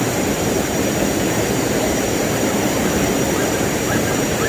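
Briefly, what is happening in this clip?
Steady rushing of a river flowing over rocks.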